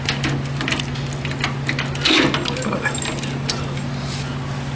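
A bunch of keys jangling and clinking as a hand sorts through them for the vending machine's lock key, with one louder clack about two seconds in. A steady low hum runs underneath.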